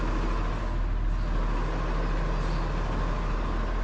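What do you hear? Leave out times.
Cement mixer truck's diesel engine running steadily as the truck creeps forward into the loading position, heard from inside the cab. A few short air hisses cut in over it.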